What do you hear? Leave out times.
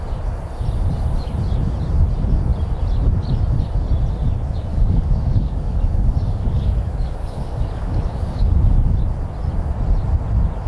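Outdoor nature ambience: a constant, uneven low rumble with scattered short, high chirps.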